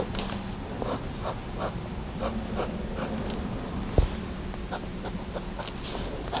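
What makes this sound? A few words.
fountain pen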